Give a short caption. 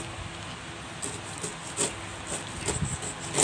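Small kitchen knife paring the skin off a pineapple on a wooden cutting board.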